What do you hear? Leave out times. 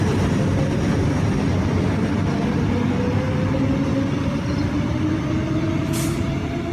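Queensland Rail EMU electric multiple-unit train pulling away from the platform: steady running noise with a motor whine that slowly rises in pitch as it accelerates, fading as the train moves off.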